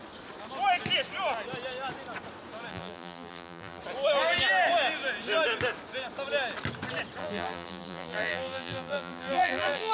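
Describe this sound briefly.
Football players shouting across the pitch, with several sharp thuds of the ball being kicked.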